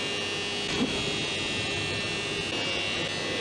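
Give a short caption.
Steady electrical buzz: a high whine over a low hum, with a few faint clicks.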